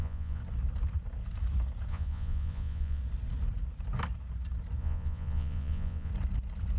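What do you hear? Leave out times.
Off-road vehicle driving slowly over a rocky dirt trail, heard from inside the cab: a steady low rumble of engine and tyres with scattered small knocks and rattles as it rolls over the rocks.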